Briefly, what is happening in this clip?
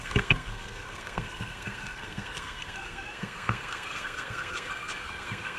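Electric drive motor and gearbox of an RC4WD Gelande II Defender scale crawler whining steadily as it drives over stones.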